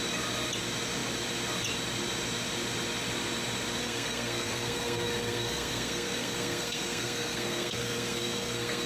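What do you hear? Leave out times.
CNC router shop machinery running steadily: the dust collector's air rush and a steady high whine from the router's spindle. Scattered light clicks sound over it.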